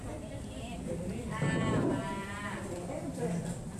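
A person's voice in one drawn-out call lasting about a second, near the middle.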